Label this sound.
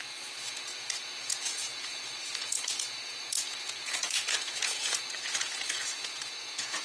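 thermal paste syringe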